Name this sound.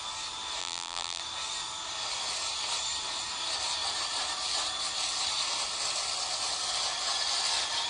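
electric shaver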